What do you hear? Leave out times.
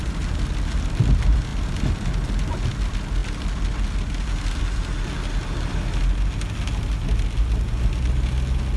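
Rain falling on a car's windscreen and roof, heard from inside the cabin, over the steady low rumble of the car driving on a wet road.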